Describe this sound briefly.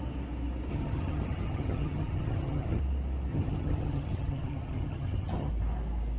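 Heavy diesel trucks running with a loud, steady low rumble as vehicles load onto a ferry.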